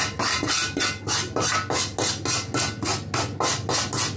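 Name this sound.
spatula scraping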